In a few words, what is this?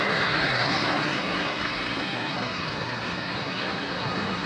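traffic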